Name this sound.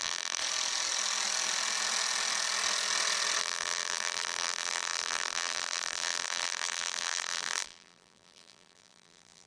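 power drill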